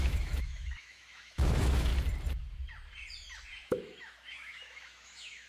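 Two deep booming thuds about 1.7 seconds apart, each dying away over about a second. Then birds chirp softly over a faint night background, with a sharp click about three and a half seconds in.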